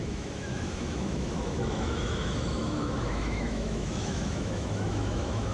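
A water-ride boat climbing its lift hill: water rushing down the lift channel around it and a steady mechanical rumble from the lift.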